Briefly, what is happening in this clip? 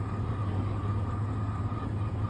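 Tractor diesel engine running steadily while pulling and driving a Hesston 7433 baler.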